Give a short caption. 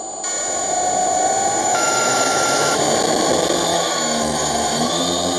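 Multirotor drone's electric motors and propellers spinning up and running, a steady high whine over rushing noise heard close up from the camera mounted on the drone.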